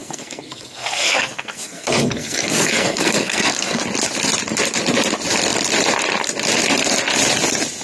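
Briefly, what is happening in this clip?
Paper and woven plastic feed sacks rustling and crinkling as they are handled, with scattered knocks and clatters.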